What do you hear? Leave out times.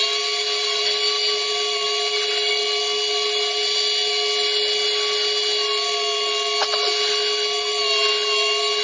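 A Dremel rotary tool running steadily with a high whine while drilling window holes in a model's hull, its pitch dipping briefly a few times as the bit bites.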